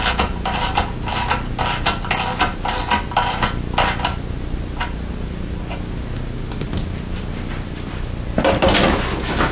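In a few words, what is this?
ratchet wrench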